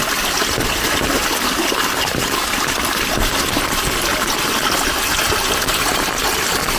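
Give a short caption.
A thin flow of muddy runoff water trickling out of a pond's outlet and splashing into a pool below: a faint, steady splashing with scattered small clicks.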